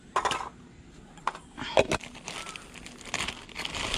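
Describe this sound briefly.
Crinkling and rustling of some material being handled.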